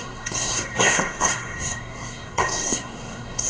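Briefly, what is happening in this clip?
Two metal utensils stirring dry flour-and-spice breading in a stainless steel bowl. They scrape and clink irregularly against the bowl, and the louder knocks leave a short metallic ring.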